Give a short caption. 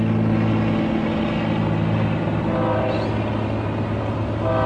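Union Pacific diesel freight locomotive sounding its multi-note air horn in four blasts.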